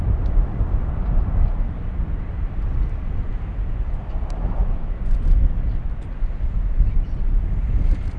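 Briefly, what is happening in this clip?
MiG-29 fighter jet's twin turbofan engines: a low, distant rumble for most of the time.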